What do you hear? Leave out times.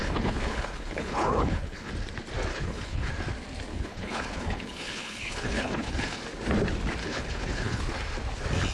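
Wind buffeting the microphone, a loud gusting rumble that rises and falls throughout.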